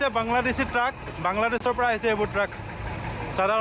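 A voice talking, with a truck's diesel engine idling low underneath.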